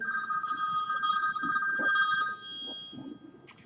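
Mobile phone ringtone going off: a chime of several steady high tones for about two and a half seconds, then fading away as the volume is turned down.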